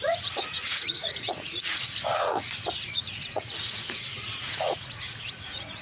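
Mother hen clucking to her chicks in a string of short low clucks, one drawn out a little longer about two seconds in, over a steady stream of high, rapid chick peeping.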